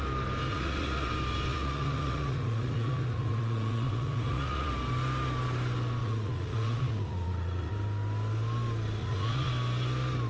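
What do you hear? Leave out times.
Taiga Varyag 550 snowmobile's two-stroke engine running under way, its note wavering up and down with the throttle.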